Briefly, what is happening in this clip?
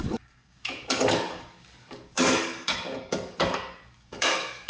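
Several sharp metal clanks and knocks, each ringing briefly, as mower deck parts and tools are handled.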